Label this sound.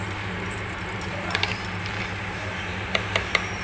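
spoon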